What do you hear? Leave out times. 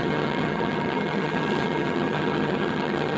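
Red chilli powder grinding plant machinery running: a loud, steady mechanical drone with a constant hum of several tones.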